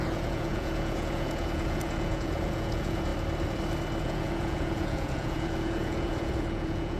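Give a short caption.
Bobcat skid steer's diesel engine running steadily with a thin high whine.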